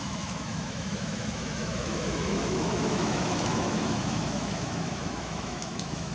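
Steady rushing outdoor noise that swells about two and a half seconds in and then eases off again.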